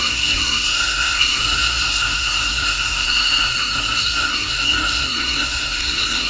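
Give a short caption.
DJI Avata FPV drone flying, its ducted propellers and motors giving a steady high whine that wavers slightly in pitch.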